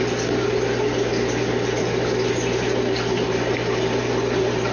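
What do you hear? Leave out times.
Steady bubbling and trickling of aquarium water as air is pushed through an egg tumbler, with a constant low hum underneath.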